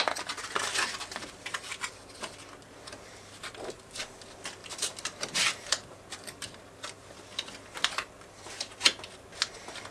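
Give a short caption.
Sandpaper being creased at the edges and wrapped tightly around a wooden sanding block by hand: scattered paper rustles and crinkles with short clicks and taps.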